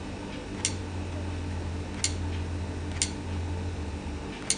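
Five sharp single clicks, about a second apart, as keys are tapped on the Toshiba Thrive tablet's on-screen keyboard, over a faint steady low hum.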